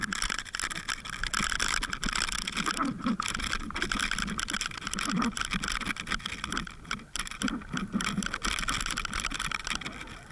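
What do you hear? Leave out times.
Underwater camera rig on a fishing line clicking and rattling underwater.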